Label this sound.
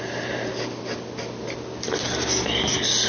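pencil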